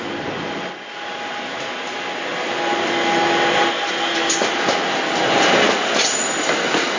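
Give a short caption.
NJ Transit commuter train passing close by over a street grade crossing. It grows louder as it approaches.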